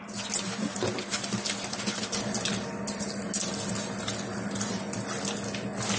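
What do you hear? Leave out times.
A hand squishing and patting wet flour batter in a glass bowl: faint, irregular wet pats and clicks.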